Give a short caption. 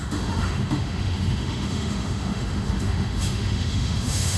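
Freight train's coal cars rolling past, a steady low rumble of steel wheels on rail.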